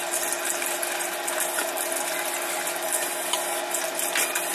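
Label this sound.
water tap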